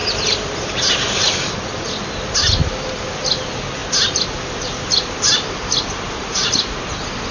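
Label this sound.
insect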